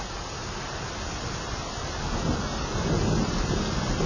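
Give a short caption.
Rain and thunder.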